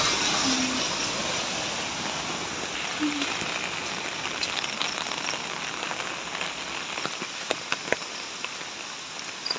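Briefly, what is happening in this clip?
Steady hiss of rain falling on grass and leaves.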